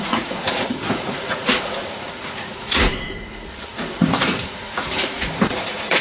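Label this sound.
refrigerator door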